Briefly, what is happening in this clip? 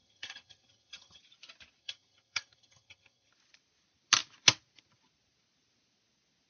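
Paper booklet rustling and a plastic CD jewel case being handled: a string of light clicks and taps.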